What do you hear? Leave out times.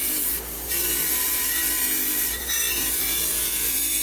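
Motor-driven wire wheel spinning and scrubbing old paint off a steel lamp shade held against it: a steady motor hum under the rasp of the wires on the metal, its pitch wavering as the piece is moved and pressed.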